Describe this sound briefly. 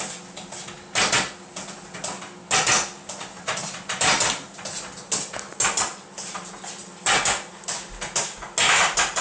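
Molten candle wax bubbling around high-voltage coil windings in a steel pan, crackling and popping irregularly as air works out of the windings, over a steady low hum.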